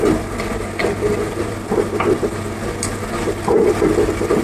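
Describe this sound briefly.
Spatula stirring chopped tomatoes and vegetables in a pan: a few soft, irregularly spaced scrapes and taps of the spatula against the pan.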